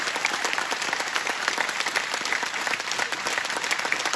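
Crowd applauding: many hands clapping steadily and densely.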